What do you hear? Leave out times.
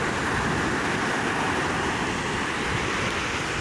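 Waves breaking and washing up a sandy beach in a steady rush, with wind blowing.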